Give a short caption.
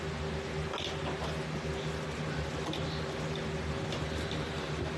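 Soft crinkling and a few short clicks from ribbon and deco mesh pieces being gathered and scrunched by hand, over a steady low hum.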